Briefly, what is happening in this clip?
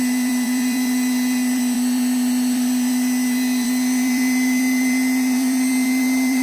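Electric rotary tool (rated to 38,000 rpm) running free with a small mounted abrasive point, turning at about 14,000–15,000 rpm on a low speed setting.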